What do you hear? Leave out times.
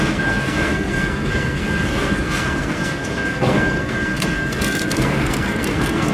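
Double-stack container freight wagons rolling past at close range: a steady rumble of wheels on rail with irregular clicks and clacks, over which a thin, steady high-pitched whine holds.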